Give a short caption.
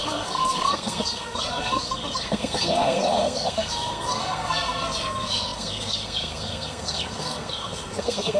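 Marans rooster and hens clucking and giving short calls now and then while foraging, over a fast, high chirping in the background.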